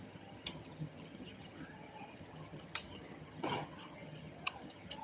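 A handful of light, sharp clicks and taps from small tabletop items being handled (scissors, a plastic spoon and a glass bowl), spread out with very little sound between them.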